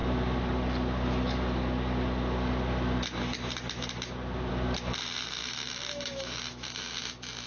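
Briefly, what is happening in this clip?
Electric arc welding on sheet steel.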